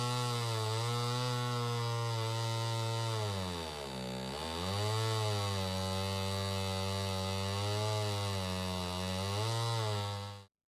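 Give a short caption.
Homelite Super XL Auto two-stroke chainsaw with an aftermarket reed cage, running rough at low speed.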